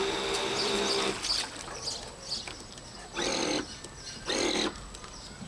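The RC speedboat's outboard, driven by a 550-size brushed electric motor, whines steadily and cuts off about a second in. Two short bursts follow about a second apart as the motor is run briefly again.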